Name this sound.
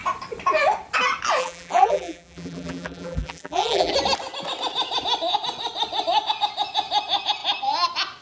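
baby laughter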